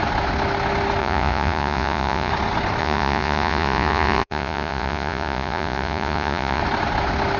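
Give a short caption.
Scania V8 diesel truck engine idling steadily.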